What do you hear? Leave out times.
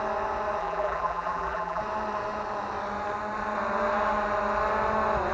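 MJX Bugs 3 Pro quadcopter's motors and propellers whining, with several tones that drift up and down as the throttle changes.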